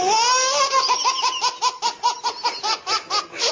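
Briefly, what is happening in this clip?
A baby laughing hard in a fast run of short, high-pitched laughs.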